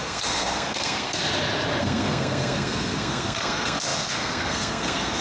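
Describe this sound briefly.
Ice hockey in play in a rink: a steady hiss with about six sharp clacks and knocks of sticks, puck and boards.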